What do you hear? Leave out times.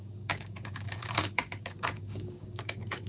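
Scattered small clicks and taps of a screwdriver and fingers on the metal and plastic of an open laptop's hard-drive bay as the drive's screws are undone.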